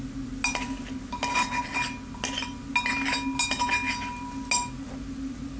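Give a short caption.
Brass mortar and pestle pounding, likely walnuts.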